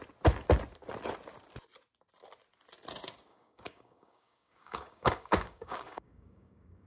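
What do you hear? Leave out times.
A padded mailer and the paper and plastic packing inside it being torn open and crinkled by hand.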